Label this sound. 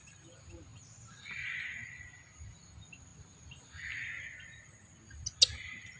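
animal calls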